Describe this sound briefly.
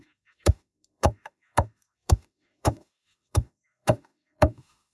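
Hatchet chopping a green branch on a log.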